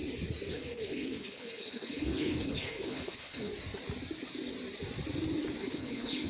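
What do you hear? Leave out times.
Domestic pigeons cooing over and over in a continuous low warble while they feed, with scattered higher chirps of small birds.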